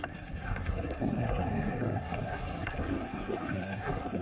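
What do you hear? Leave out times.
Scuba diver breathing through a regulator underwater, heard through a camera's waterproof housing.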